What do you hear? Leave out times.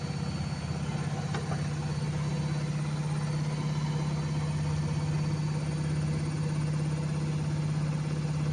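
Bosch front-loading washing machine running with a carpet in the drum, giving a steady low hum that does not change.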